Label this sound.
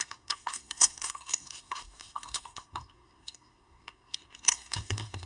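screwdriver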